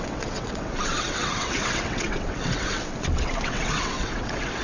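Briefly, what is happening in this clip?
Wind and sea noise around a small open boat on the water.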